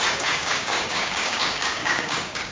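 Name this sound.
applause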